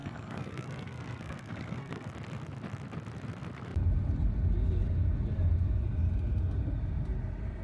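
Wind and road noise from a moving passenger van, heard as an even rushing hiss. About halfway through it switches abruptly to a louder, deep steady rumble of engine and tyres heard inside the closed cabin, with little hiss.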